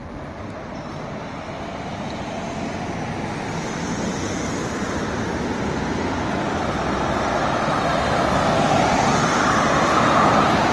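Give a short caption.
Road traffic on a wide city avenue.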